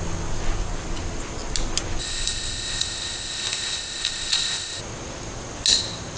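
Metal climbing hardware, a Ropeman rope ascender, clicking a handful of times as it is handled and set on the climbing rope, the sharpest click about five and a half seconds in.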